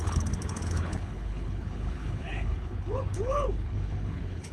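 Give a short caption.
Boat engine running with a steady low drone.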